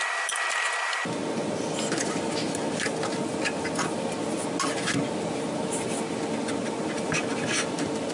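Light clicks, taps and scratching of fingers handling a small switching regulator module and pressing it into place on a circuit board over a smear of thermal paste. A single sharp click about two-thirds of half a second in is the loudest.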